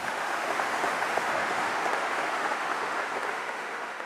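Audience applauding steadily, an even clatter of many hands that eases off a little near the end.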